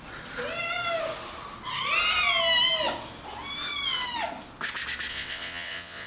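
Kittens meowing over and over, four calls that rise and fall in pitch, the longest about a second. About four and a half seconds in, a brief rapid scratchy rattle of about ten strokes in one second, louder than the meows.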